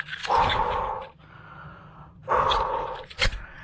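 A man breathing hard and panting, two long heavy breaths, out of breath from fighting and landing a big fish. A single sharp knock comes near the end and is the loudest sound.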